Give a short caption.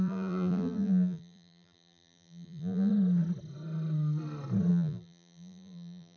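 Male lion roaring.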